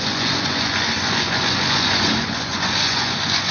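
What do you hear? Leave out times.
Tractor-driven Hasatsan DP 700 wood chipper working.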